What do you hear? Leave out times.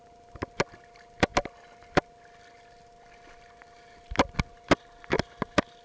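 A small waterproof camera being handled and bumped underwater: more than a dozen sharp knocks and clunks at irregular intervals, over a steady two-tone hum.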